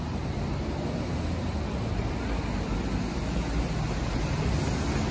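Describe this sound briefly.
City street traffic noise.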